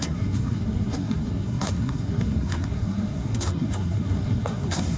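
Steady low rumble under scattered light clicks and ticks, about a dozen irregular ones, from hands working vinyl wrap and a small plastic tool along a truck door edge.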